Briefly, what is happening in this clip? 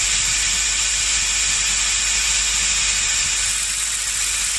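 Cobbler's finishing machine running, its rough sanding band grinding a stiletto heel tip to smooth the worn, uneven heel flat.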